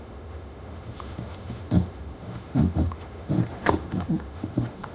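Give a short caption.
Chow chow puppy fussing as it wakes up: short scuffling and mouth noises as it rubs its face and paws against a fleece blanket.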